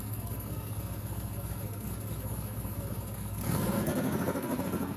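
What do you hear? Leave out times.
Turbocharged air-cooled VW Beetle flat-four engine idling and revved in four short throttle blips.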